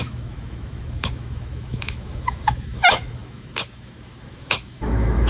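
Grey tabby cat chattering: quick, separate clicks and short chirps, the loudest chirp about two and a half seconds in. About four and a half seconds in, a steady low rumbling noise starts abruptly.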